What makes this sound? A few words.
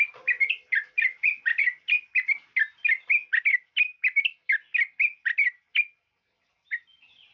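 bulbul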